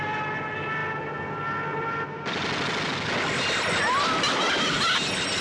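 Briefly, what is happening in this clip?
Propeller floatplane engine droning and growing louder.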